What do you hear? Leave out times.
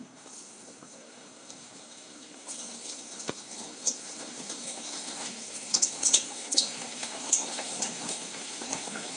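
Momos deep-frying in hot oil in a wok: a steady sizzle with many scattered pops and crackles.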